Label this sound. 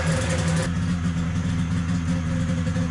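go-kart engine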